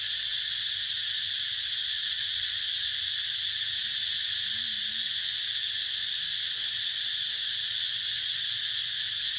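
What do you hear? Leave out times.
A steady, high-pitched insect drone from a forest chorus of insects, running without a break.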